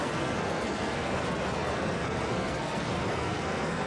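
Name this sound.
shout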